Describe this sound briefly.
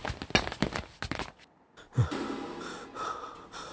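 A person's breathing and gasps.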